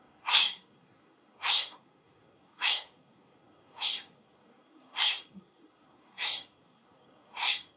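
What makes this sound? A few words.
exhalation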